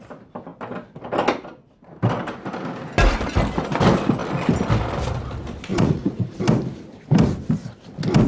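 A rapid series of loud bangs, crashes and thuds, like objects being knocked over and breaking. It starts with light knocks and clicks, grows much louder about two seconds in, and continues as repeated sharp hits.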